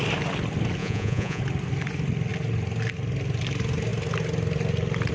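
An engine running steadily, a low even drone with a steady higher hum above it, and a few sharp clicks scattered through it.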